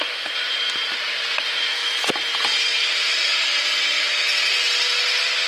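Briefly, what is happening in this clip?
Tractor running steadily while pulling a drag-hose-fed slurry injector across grassland, with a steady mechanical whine.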